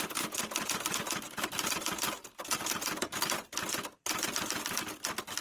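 Typewriter keys striking in quick runs of several clacks a second, broken by two short pauses.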